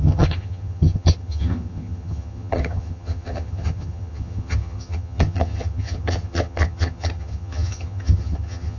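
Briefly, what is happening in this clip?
Clicks, knocks and rubbing of small tools and objects being handled on a work surface.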